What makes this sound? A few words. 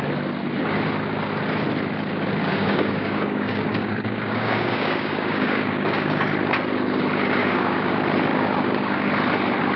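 boat engine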